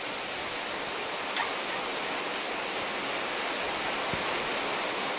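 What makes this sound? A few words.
water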